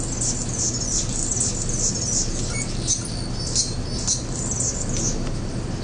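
Anna's hummingbirds giving high, scratchy chattering squeaks, aggression calls in a fight over a perch, with a few sharper chips about two and a half to four seconds in.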